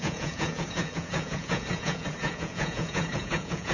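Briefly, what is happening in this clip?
Large steam traction engine working, its exhaust chuffing in a fast, even rhythm with mechanical clatter.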